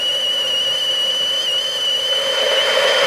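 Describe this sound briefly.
Kettle coming to the boil.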